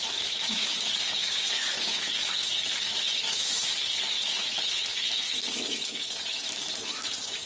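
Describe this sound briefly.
Purple eggplant pieces frying in hot oil in a wok: a steady sizzle.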